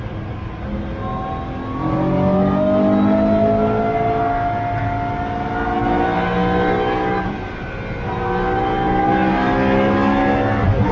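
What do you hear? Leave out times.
A race car's engine heard from inside the cockpit, accelerating hard at full throttle. Its note rises steeply through each gear, with three upshifts that each drop the pitch.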